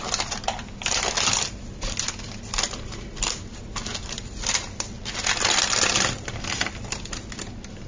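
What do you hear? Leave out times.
Baking paper crinkling and rustling in short irregular bursts as gloved hands fold it over a log of raw minced meat and press it into shape.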